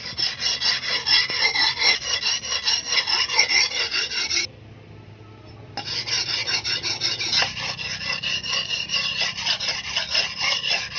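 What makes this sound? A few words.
knife sharpening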